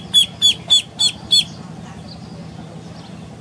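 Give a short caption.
Ducklings peeping.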